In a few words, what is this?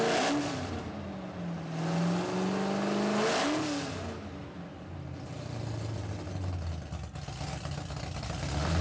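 car engine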